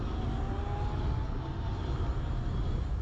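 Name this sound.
electric bike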